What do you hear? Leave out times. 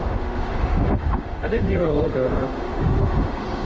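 Wind buffeting the microphone during an e-bike ride: a dense, steady rumble with wavering tones that rise and fall over it.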